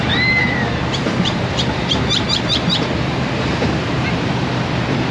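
Steady wash of surf and wind at the shore, with a bird giving one rising-and-falling whistled call near the start, then a quick run of about eight short high chirps.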